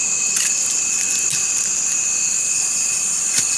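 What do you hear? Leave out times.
Steady chirring of crickets.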